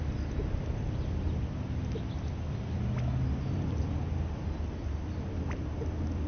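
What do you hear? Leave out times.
Outdoor backyard ambience: a steady low rumble with a few faint, short, high bird chirps scattered through it.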